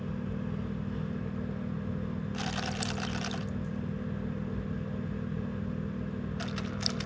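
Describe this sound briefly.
Small DC motor of a prototype cicada fishing lure running with a steady whir as its wing blades spin in a bucket of water.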